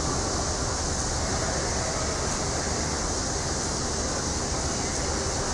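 Steady rushing background noise with no distinct events in it.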